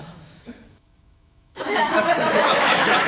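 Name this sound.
laughter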